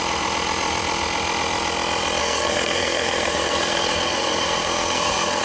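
Bergmann 2-in-1 car vacuum cleaner's tyre-inflator compressor running with a steady hum, heard from inside the car while it pumps air into a tyre.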